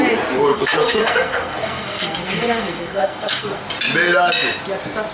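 Cutlery clinking against plates at a dinner table, a few sharp clinks spread across the moment, under people talking.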